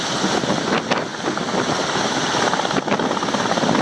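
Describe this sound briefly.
UH-60 Black Hawk helicopter, with its twin turboshaft engines, hovering and slowly descending toward a landing spot close by: loud, steady rotor and turbine noise.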